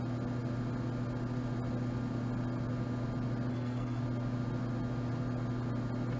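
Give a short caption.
Steady low electrical mains hum with a buzzy edge, broken by two short sharp clicks.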